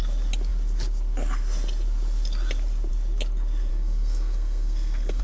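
Someone biting and chewing food, a scatter of short, irregular clicks, over the steady low hum of the car.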